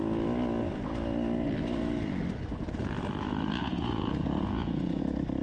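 KTM four-stroke motorcycle engine running, its pitch dropping as the revs fall about one and a half seconds in, then running on unevenly.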